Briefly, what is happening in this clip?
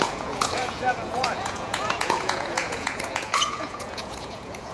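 Many people talking at once across the pickleball courts, with sharp pocks of paddles striking plastic pickleballs scattered throughout.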